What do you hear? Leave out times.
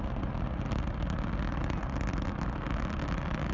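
Static test firing of a large rocket motor on a horizontal test stand, heard from a distance.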